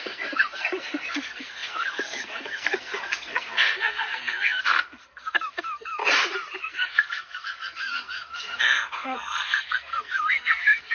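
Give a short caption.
Chicks peeping continuously in rapid, high chirps.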